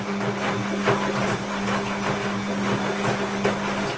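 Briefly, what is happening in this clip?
Bosch WAB28220 washing machine drum turning wet laundry during a 30-degree delicates wash: a steady motor hum under irregular sloshing and slapping of water and cloth.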